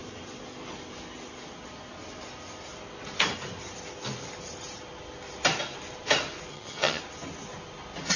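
A fly ash brick making machine with a rotating mould table runs with a steady hum. From about three seconds in, it gives about five or six sharp metallic clanks.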